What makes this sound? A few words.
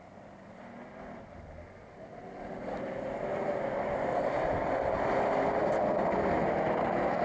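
SUV engine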